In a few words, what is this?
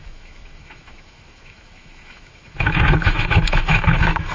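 shark splashing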